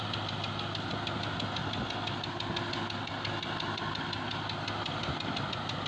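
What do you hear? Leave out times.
Swaraj 855 tractor's three-cylinder diesel engine running under load while towing a heavy borewell drilling rig.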